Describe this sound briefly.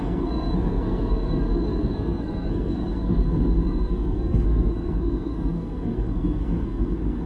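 Stadler Variobahn tram running along its track, heard from the driver's cab: a steady low rumble of wheels on rail with a thin, steady high tone above it.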